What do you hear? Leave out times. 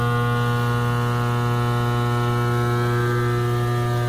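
Electrical boxes humming on mains power.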